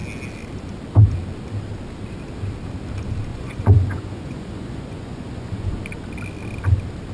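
Small waves slapping against a plastic kayak hull: three soft low thumps about three seconds apart over a faint steady background of water.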